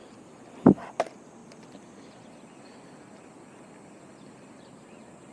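Two sharp knocks about a third of a second apart, the first much louder, over a faint steady outdoor background with a thin high hiss.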